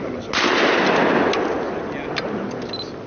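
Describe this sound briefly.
Shotgun shots from elsewhere on a clay-shooting course.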